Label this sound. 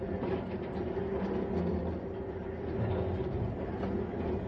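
steam locomotive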